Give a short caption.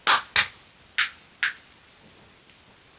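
Fingers snapping.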